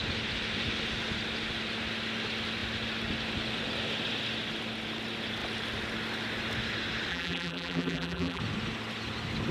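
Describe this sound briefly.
A huge flock of shorebirds in flight low over the water: a steady rushing noise of massed wings and birds.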